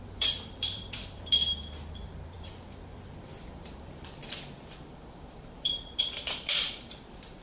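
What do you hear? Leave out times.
Hand tools handled against metal: irregular clicks and clanks, a few with a short metallic ring.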